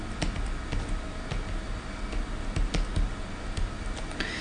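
Stylus clicking and tapping on a tablet screen while handwriting: faint, sharp clicks at irregular intervals over a low hum.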